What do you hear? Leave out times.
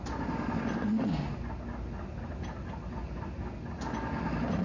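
Mechanical ventilator breathing for a person with spinal muscular atrophy type 1: on each breath a click.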